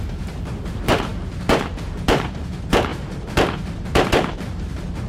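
Hunt Group M13 MAT gas-operated semi-automatic shotgun fired in a rapid string of about seven shots, roughly two a second, the last two almost back to back.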